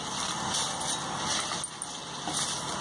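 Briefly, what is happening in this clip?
Spiced water boiling and bubbling in an electric rice cooker pot while soaked rice is dropped in by hand, with glass bangles on the wrist clinking now and then.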